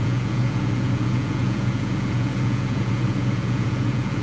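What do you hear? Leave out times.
Steady low drone of a fan running.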